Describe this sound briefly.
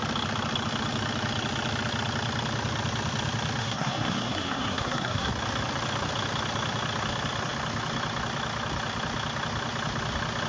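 Detroit Diesel DD15 inline-six turbo diesel idling steadily, heard close up in the open engine bay. It is the engine's first start after its cam housing was reinstalled.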